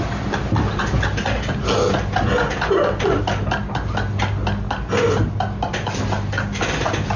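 A young man's quiet, mostly silent laughter, with a few short voiced bits and many faint irregular clicks.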